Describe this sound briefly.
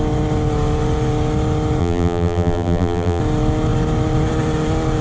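Off-road race buggy's engine heard from on board, running hard at a steady high pitch.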